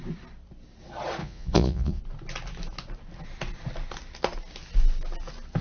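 Sealed Upper Deck Engrained hockey hobby box being opened by gloved hands: rustling, tearing and crinkling of the box and its packaging in a string of short strokes, with one heavier thump about five seconds in.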